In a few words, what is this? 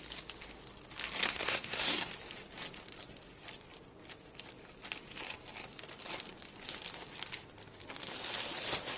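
plastic bag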